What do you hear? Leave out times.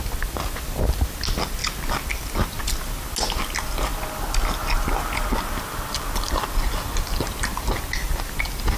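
Mouth sounds of a person eating fufu with peanut soup by hand: chewing with many short, sharp clicks and smacks.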